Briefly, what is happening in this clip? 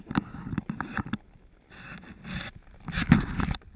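Snowboard sliding and scraping down a hard-packed, groomed slope, a dense rushing scrape full of small knocks and rustles against the body-worn microphone.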